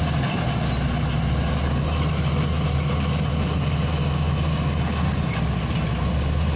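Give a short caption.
Komatsu D85E-SS crawler bulldozer's diesel engine running under load as it works broken rock.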